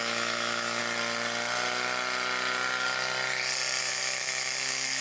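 Portable fire pump's engine running at high, steady revs, pushing water out through the attack hoses during a firefighting-sport fire attack.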